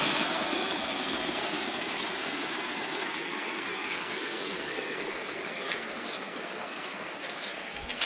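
Steady rushing of flowing water that slowly fades, with a couple of faint knocks near the end.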